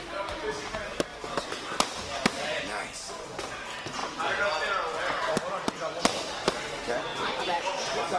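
Boxing gloves smacking against focus mitts during pad work: sharp, separate smacks, three in quick succession in the first few seconds and three more later on.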